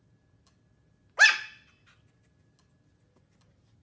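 A Pomeranian puppy gives one short, sharp, high-pitched bark about one and a half seconds in.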